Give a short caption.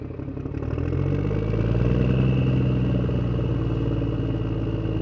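Truck engine running and revving up and down a few times, with a steady high whine over it.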